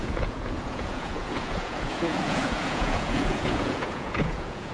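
Small waves washing and splashing against shoreline rocks, with a few sharper splashes, and gusting wind buffeting the microphone.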